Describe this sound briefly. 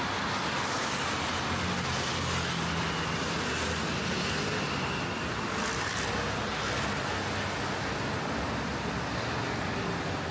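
City street traffic: cars and other motor vehicles running past in a steady wash of road noise.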